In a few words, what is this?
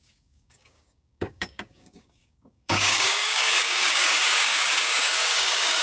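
mitre saw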